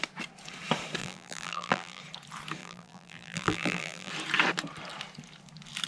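Knife sawing through the crisp crackling of a spit-roasted rolled pork shoulder, giving irregular crunches and crackles.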